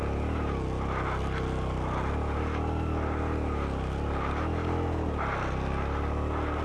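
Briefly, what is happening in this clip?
Suzuki GS150SE single-cylinder four-stroke motorcycle engine pulling up a rocky track in low gear, its revs rising and falling again and again as the throttle is worked over the stones.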